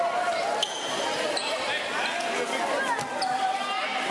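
Voices and chatter echoing around a school gymnasium, with a few thuds of a basketball bouncing on the hardwood court.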